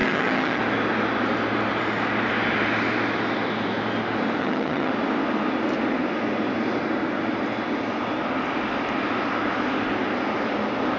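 Boeing 777-300ER's GE90 turbofan engines at taxi thrust: a steady jet whine and rush that eases slightly as the airliner rolls past.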